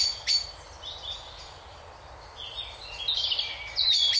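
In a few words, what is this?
bird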